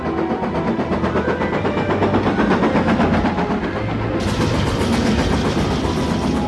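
Steam locomotive and its train running at speed with a fast, even, rhythmic chuff. A loud steam hiss joins about halfway through.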